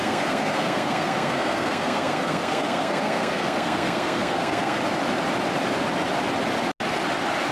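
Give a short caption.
Steady rush of a waterfall stream, fast water breaking into white water as it runs over rock.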